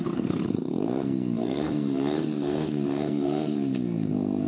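Motorcycle engine revved up and down several times in quick succession, its pitch rising and falling, after a rough rumbling idle. Near the end it is held briefly at a steady rev, then drops.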